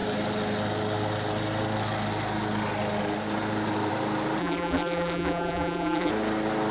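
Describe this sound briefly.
Honda HR194 push mower's engine running steadily at cutting speed while mowing grass.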